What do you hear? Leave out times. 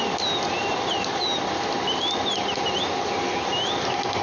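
Small birds chirping over and over in short, quick notes that slide up or down in pitch. Under them is a faint steady tone, and a few light metallic clicks come from a screwdriver fastening the gearbox onto the stand-fan motor.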